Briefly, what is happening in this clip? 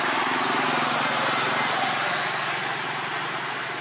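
A motor vehicle passing by.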